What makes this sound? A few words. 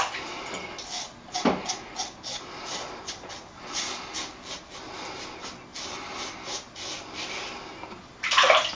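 safety razor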